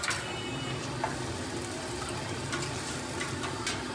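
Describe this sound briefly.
Eggs and buns sizzling on a flat steel griddle, with a few sharp clinks of a metal ladle against the griddle as chutney is spread, over a steady low hum.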